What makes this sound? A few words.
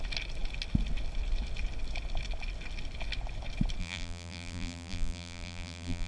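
bubbles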